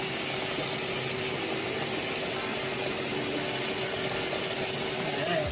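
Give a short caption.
Chicken deep-frying in a pot of hot oil: a steady, dense crackling sizzle of bubbling oil.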